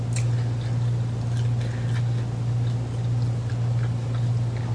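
A person chewing a bite of pizza with the mouth closed, with soft scattered clicks, over a steady low hum.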